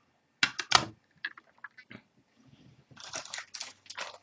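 Scattered light clicks and taps, two sharper ones about a second in, then a quicker run of small clicks near the end.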